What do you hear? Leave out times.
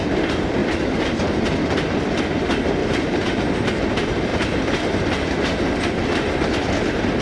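BR Standard Class 9F 2-10-0 steam locomotive passing.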